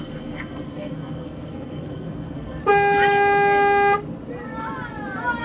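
A vehicle horn sounds one loud, steady blast lasting just over a second, over the steady low rumble of a moving vehicle.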